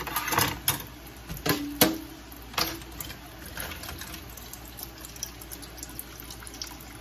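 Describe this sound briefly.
Kitchen handling sounds: irregular clinks and knocks of metal cookware and utensils around a colander of wet salt cod, with some wet, liquid sounds, over a steady low hum.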